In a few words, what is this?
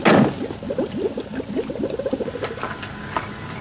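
knock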